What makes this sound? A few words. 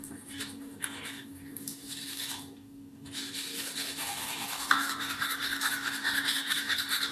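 toothbrush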